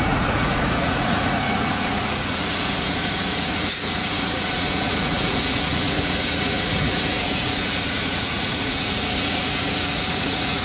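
Shelled corn pouring steadily from a grain trailer into an auger hopper, a continuous hiss, over the steady hum of an engine running.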